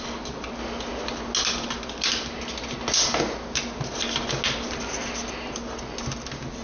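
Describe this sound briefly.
A square of origami paper being folded in half and its crease pressed down by hand on a tabletop: soft paper rustling broken by short, sharp crackles, a few of them standing out. A faint steady hum sits underneath.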